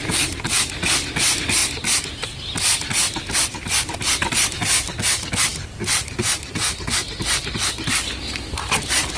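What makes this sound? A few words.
spray bottle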